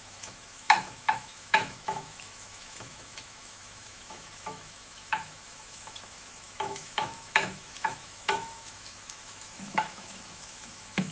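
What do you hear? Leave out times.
Onion patties frying in hot oil in a pan, a steady sizzle. Over it come scattered short taps and scrapes as spoonfuls of the onion mixture are scooped from a plastic bowl and laid into the pan.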